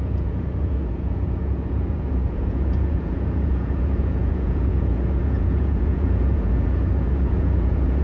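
Tractor engine running steadily under load, heard from inside the cab as an even low drone.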